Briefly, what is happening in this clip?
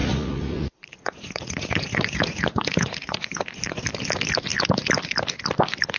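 A cat lapping liquid from a paper cup.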